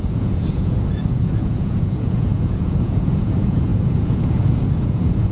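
Steady cabin noise inside a Boeing 777-200 on final approach: the even, low-pitched sound of the engines and the airflow over the fuselage, with no distinct bumps or clunks.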